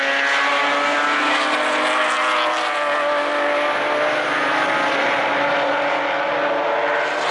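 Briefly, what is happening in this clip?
Historic racing cars' engines running hard through a corner, several engine notes overlapping and rising and falling as the cars accelerate, shift and pass one after another.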